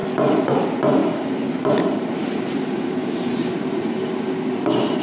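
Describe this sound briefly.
A stylus writing on an interactive display's glass screen: a series of sharp taps and short scrapes as letters are formed.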